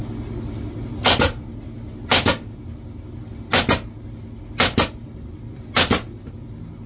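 Pneumatic upholstery staple gun firing six times, roughly once a second, each shot a sharp double crack as it drives a staple through the vinyl seat cover.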